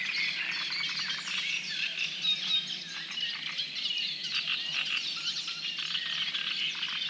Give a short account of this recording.
Early morning on a cold May day, 5 a.m. Trojnka springs is a lovely, isolated place in the middle of Puszcza Zielonka (Zielonka Forest) Landscape Park. A place to sleep for many species of waterfowl and a popular waterhole for local animals. In this part of the year hundreds of frogs go through their annual mating rituals making extremely loud noises. The one who will do it the loudest will win the competition.